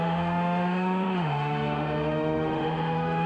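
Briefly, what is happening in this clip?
A Yamaha LC135's single-cylinder four-stroke engine, built up to 150cc, accelerating hard on track.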